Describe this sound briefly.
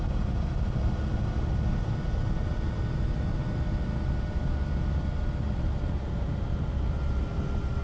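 Triumph Tiger 1050's three-cylinder engine running at a steady cruise, heard from the moving motorcycle under a heavy rush of wind and road noise.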